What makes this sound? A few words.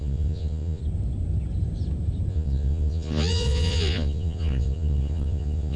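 animal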